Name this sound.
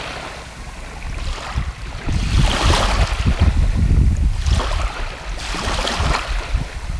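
waves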